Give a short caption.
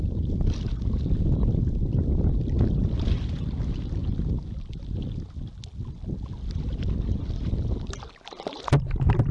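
Seawater splashing and sloshing against a camera held at the surface by a swimmer, over a heavy, steady rumble of wind on the microphone, with occasional louder splashes.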